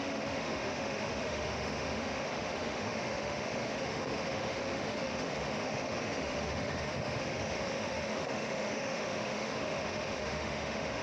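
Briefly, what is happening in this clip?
Pork intestines frying in a stainless-steel pan against a steady machine hum. Now and then a wooden spatula gives a sharp tap against the pan as the pieces are stirred.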